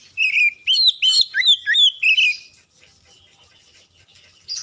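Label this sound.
magpie-robin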